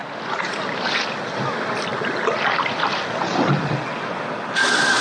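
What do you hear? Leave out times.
Flowing creek water splashing and lapping against a plastic kayak.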